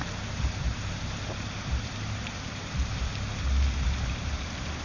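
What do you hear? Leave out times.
Wind gusting on the microphone, rumbling low in repeated gusts over a steady outdoor hiss.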